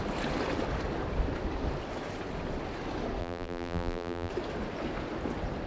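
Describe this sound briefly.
Sea waves washing steadily against a rocky shore, with wind rumbling on the microphone.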